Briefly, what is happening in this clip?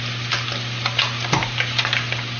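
Garlic frying in oil in a stainless steel skillet, with a stick of butter scraped in and stirred with a spatula. Sharp crackles and pops come first.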